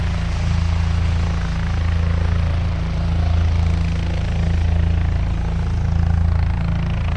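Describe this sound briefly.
Helicopter running: a steady low drone from engine and rotor with a slow, even pulsing, rising a few times into swells of higher rushing sound.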